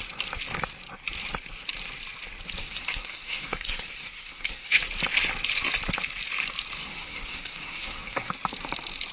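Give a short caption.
Trek Superfly mountain bike rattling and clattering down a rocky dirt trail: tyres crunching over stones, the bike jolting with irregular clicks and knocks, with rushing noise throughout.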